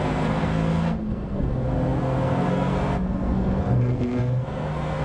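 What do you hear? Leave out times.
Toyota GR Yaris's turbocharged 1.6-litre three-cylinder engine driven hard on track, heard from inside the cabin. The engine note climbs and falls with throttle and gear changes and briefly drops away several times, over steady road and tyre noise.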